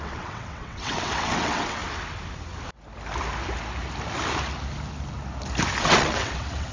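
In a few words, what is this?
ocean waves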